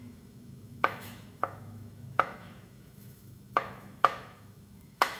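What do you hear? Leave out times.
Knife chopping hard-boiled eggs on a plastic cutting board.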